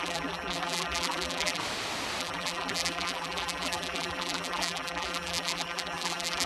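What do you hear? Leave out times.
Large waterfall with a heavy flow of water plunging over a rock ledge into a gorge: a loud, steady rush of falling water.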